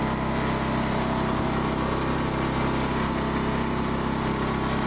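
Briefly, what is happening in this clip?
An MTD ride-on mower's small petrol engine runs steadily while the mower drives along. Its drive is coupled straight to the engine because the clutch is not connected.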